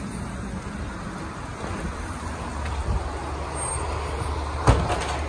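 Peterbilt 320 garbage truck's natural-gas engine running steadily, with a single sharp clank about four and a half seconds in as its Amrep HX-450 automated side-loader arm takes hold of a cart.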